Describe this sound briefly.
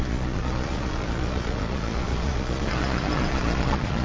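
Heavy construction machinery's diesel engine running steadily.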